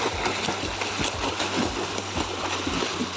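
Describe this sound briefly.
A person thrashing and swimming in fast-flowing canal water: a dense, irregular run of splashes and churning water, loud and close.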